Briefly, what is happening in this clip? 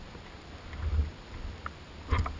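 Deep powder snow swishing under a rider sliding downhill, with uneven surges of low wind rumble on the microphone and a few sharp knocks.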